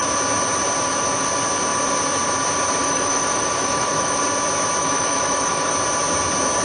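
Hafco HM 54GV milling machine running steadily with a high whine, while an aluminium block is hand-fed slowly under the cutter for a light skim cut to flatten its bowed face.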